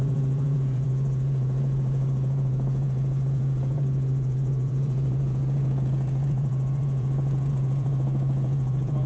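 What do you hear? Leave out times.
Robinson R44 Raven II helicopter in level flight, heard from inside the cabin: a loud, steady drone of engine and rotors, dominated by one strong low hum that does not change.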